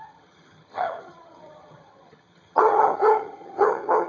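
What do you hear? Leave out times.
Doberman barking in single sharp barks.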